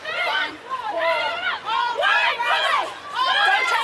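Rugby players shouting short calls on the field during a driving maul, one call after another.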